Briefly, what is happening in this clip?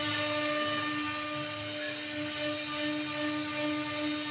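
CNC router spindle running with a steady whine while its small bit carves relief into a teak door panel, the cut adding a hiss.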